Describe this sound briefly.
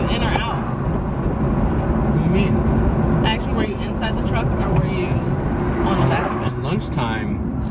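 A man talking over the steady rumble of road and engine noise inside a moving car's cabin.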